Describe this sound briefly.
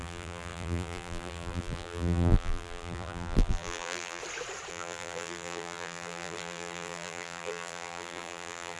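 Forest stream running over rocks, a steady rush of water.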